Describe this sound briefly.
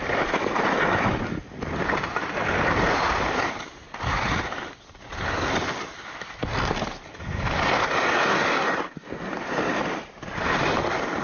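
Skis scraping across icy, hard-packed snow through a run of quick mogul turns.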